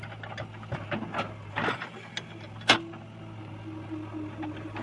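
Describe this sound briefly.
JCB 3DX backhoe loader's diesel engine running steadily under digging work, with scattered knocks and clatter from the backhoe arm and soil.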